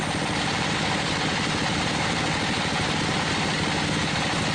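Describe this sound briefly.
Band sawmill running steadily, its blade cutting through a white siris (Albizia procera) log: a constant mechanical drone under a hiss.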